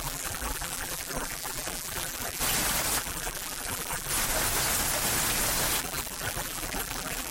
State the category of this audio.
Soundscapes > Nature